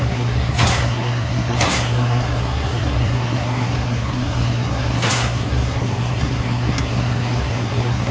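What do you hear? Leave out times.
Shallots deep-frying in oil in a stainless steel pan, a steady sizzle and bubbling over a constant low hum.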